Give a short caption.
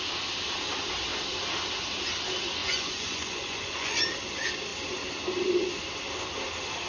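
Pomeranian puppies yapping in several short, high barks.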